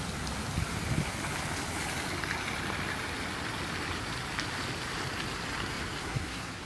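Steady outdoor noise with wind rumbling on the microphone, fading out near the end.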